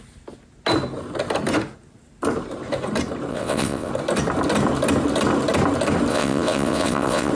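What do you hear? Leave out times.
Electric household sewing machine stitching through folded fabric: a fast, even run of needle-stroke clicks.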